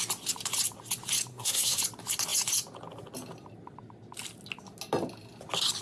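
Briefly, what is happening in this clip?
A hand and a spoon mixing dry flaked corn meal for cuscuz in a plastic bowl: runs of quick scratchy, rustling strokes.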